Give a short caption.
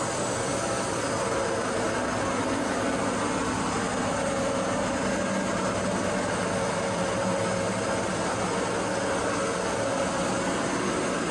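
Machine-shop machinery running.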